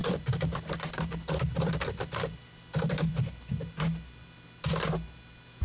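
Typing on a computer keyboard, faint: a quick run of keystrokes, a short pause, a few more keys, then a louder cluster of keypresses near the end.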